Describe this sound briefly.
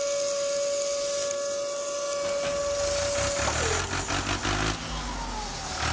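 A small electric motor whining steadily at one pitch.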